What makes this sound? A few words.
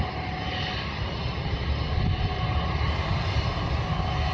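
jet engine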